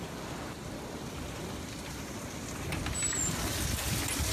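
Steady rain falling, an even hiss that grows louder about three seconds in, with a few sharp taps.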